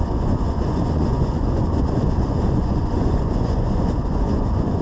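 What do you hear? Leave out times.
Steady rumble of wind and road noise from a BMW 330i driving at highway speed, picked up by a camera mounted outside on the car's hood.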